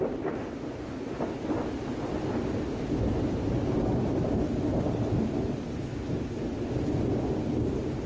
Sound effects > Natural elements and explosions
THUN-Samsung Galaxy Smartphone, CU Lightning, Strike, Booming Thunder Roll Nicholas Judy TDC
A lightning striking, then booming thunder roll. Heavy rain in background.